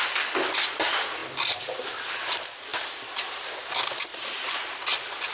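Irregular scuffs and rustles, about one or two a second, as someone moves on a carpeted staircase holding the camera close, over a faint steady hiss.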